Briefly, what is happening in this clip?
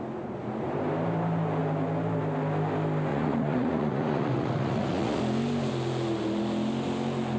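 Five-engine modified pulling tractor at full power, dragging a weighted sled through dirt. Several big engines run together at high revs.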